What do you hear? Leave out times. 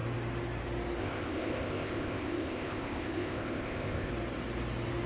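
MTR Airport Express train running, a steady rumble of wheels and running gear under a constant mechanical hum.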